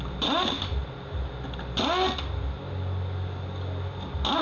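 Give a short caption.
A handheld power driver run in about ten short bursts, each a quick rising whine as the motor spins up, running bolts down into a transmission being reassembled.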